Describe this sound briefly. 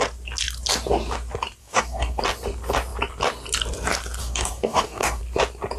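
Close-miked chewing and biting of bacon potato pizza: irregular crisp crunches of crust and wet mouth sounds.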